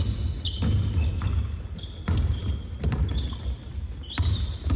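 A basketball bouncing on a wooden gym floor as it is dribbled up the court, about six separate bounces at an uneven pace, with short high squeaks of sneakers on the floor in between.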